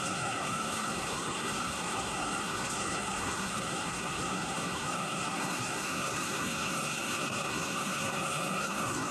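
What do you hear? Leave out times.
Monarch engine lathe running with its gear drive humming.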